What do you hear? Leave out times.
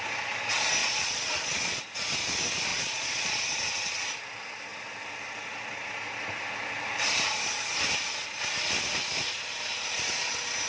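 Bench-mounted circular saw ripping boards lengthwise.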